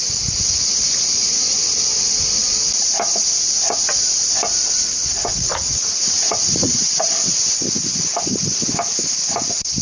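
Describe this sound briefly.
A steady high-pitched insect chorus throughout.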